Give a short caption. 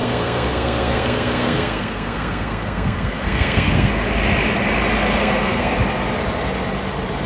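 Double-decker bus driving past.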